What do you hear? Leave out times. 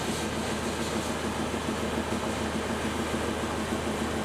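Passenger coaches of a diesel-hauled train rolling past and away, with a steady rumble and steel wheels clacking over the rail joints.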